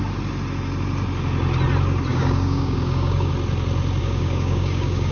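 JCB 3DX backhoe loader's diesel engine running steadily while its backhoe arm digs and lifts mud.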